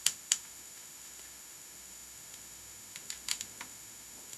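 Scattered sharp clicks and taps of fingers and small parts on an opened iPhone SE being worked on: three quick clicks at the start and another cluster about three seconds in.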